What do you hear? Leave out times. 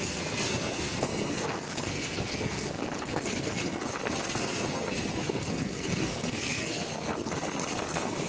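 Loaded coal wagons of a freight train rolling past close by: a steady rumble of wheels on rail, thick with short clicks and knocks.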